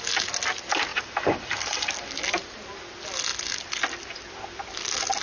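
Hands squeezing and kneading a failed, crumbly batch of homemade glitter slime, giving faint wet squishing and clicking in short bunches about five times. The mixture has not come together into slime.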